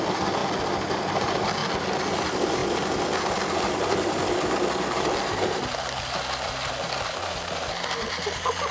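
HARIO Smart G electric handy coffee grinder, its motor unit driving the ceramic-burr hand mill, whirring steadily as it crunches and rattles through a load of coffee beans. The lower crunching thins out about five and a half seconds in.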